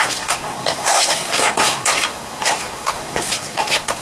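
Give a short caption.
A golf ball bouncing repeatedly on the face of a golf iron as it is juggled.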